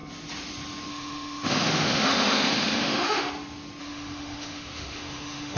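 A pneumatic tool at a tyre-fitting bay gives one burst of compressed-air noise, about two seconds long, over a steady hum. A single sharp knock follows near the end.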